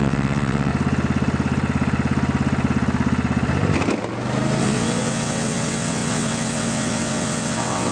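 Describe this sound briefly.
Briggs & Stratton Q6500 inverter generator's 306cc four-stroke engine running under load in QPT mode, its speed stepping up and down several times as the load changes.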